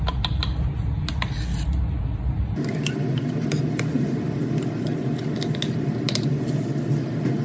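Scattered small plastic clicks and taps from handling a spoon and a plastic lotion tube, over a steady low background hum whose tone changes abruptly about two and a half seconds in.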